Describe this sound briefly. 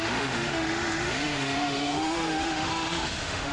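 Motocross dirt bike engine heard on board, revving up and falling off again and again as the rider accelerates, shifts and slows through the track.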